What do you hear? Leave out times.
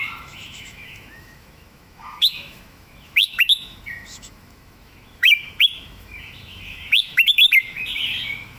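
Red-whiskered bulbul singing.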